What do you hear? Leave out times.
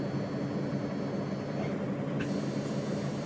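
Iveco Crossway LE bus's six-cylinder Cursor 9 diesel engine running steadily, heard inside the bus.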